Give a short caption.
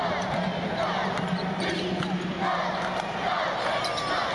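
Live basketball game sound in an arena: the ball bouncing on the hardwood court under steady crowd noise, with nearby spectators' voices and shouts.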